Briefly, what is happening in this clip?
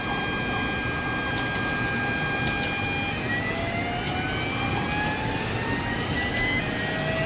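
N-gauge model train's electric motor giving out a simulated VVVF inverter sound, made by a microcontroller PWM controller driving the unmodified motor.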